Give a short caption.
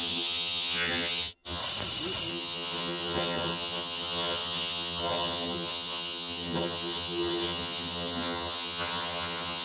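Steady high-pitched hiss of outdoor ambience.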